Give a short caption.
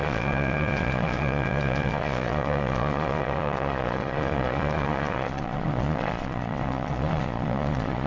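Cabin sound of a JR Shikoku 2000 series diesel railcar under way: a steady engine drone from under the floor with whining tones and scattered rail-joint clicks.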